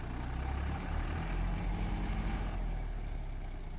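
Diesel engines of two farm tractors, a Deutz-Fahr 50E and a Mahindra 575 DI, running steadily under load while chained together in a tug-of-war pull.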